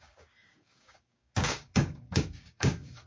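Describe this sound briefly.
Knocking as a part is tapped into the frame of a roller racer ride-on toy. A few separate thunks come first.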